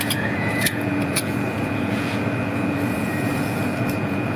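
A steady mechanical hum with a held low tone and a held high tone, with a few light clicks and scrapes from a knife peeling a fresh galangal root.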